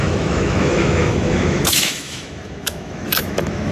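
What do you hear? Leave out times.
Steady outdoor rumble.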